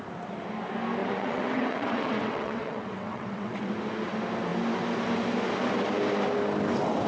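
Motor vehicles passing by, their engine and tyre noise swelling twice, louder the second time, then fading.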